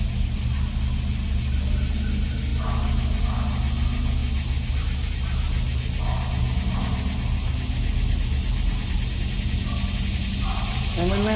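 A steady low mechanical hum from a running motor, with a few faint, distant voices.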